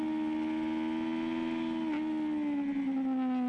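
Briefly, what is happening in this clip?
BMW S1000RR sportbike's inline-four engine running under load on track, heard from on board.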